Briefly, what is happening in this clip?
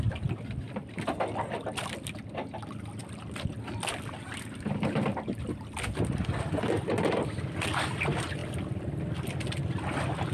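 Knocks and thuds on a small outrigger fishing boat.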